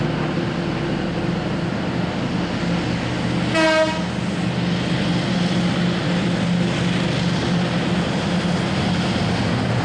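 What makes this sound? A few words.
excavator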